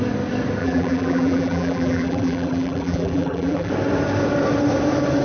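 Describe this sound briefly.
An ER9M electric multiple unit passing close by, with a steady rolling rumble of wheels on rail and a humming drone from its motors.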